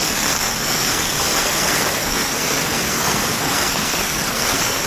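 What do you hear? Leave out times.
Strong wind and rain buffeting an REI Half Dome 2 Plus nylon dome tent, heard from inside.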